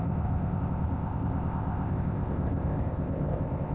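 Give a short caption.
Suzuki GSX-R750 inline-four engine heard on board while riding at steady speed, with wind rush over the engine note.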